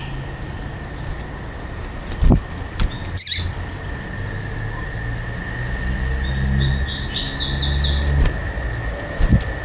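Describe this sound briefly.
Female papa-capim (seedeater) calling.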